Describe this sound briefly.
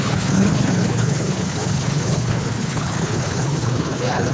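Busy street-market ambience: a steady low rumble of road traffic and engines running close by, with crowd chatter underneath.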